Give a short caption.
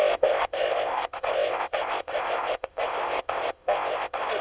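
Air-band radio receiver hissing with static, a weak, unreadable transmission buried in the noise.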